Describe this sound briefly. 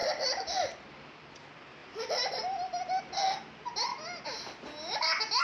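Baby laughing in three high-pitched bouts.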